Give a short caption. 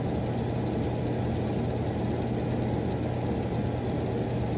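Miller E2 furnace running: a steady low hum with a dense mechanical drone beneath it, unchanging throughout.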